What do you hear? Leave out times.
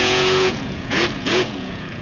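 Monster truck engine revving hard. It opens with a quick string of throttle blips.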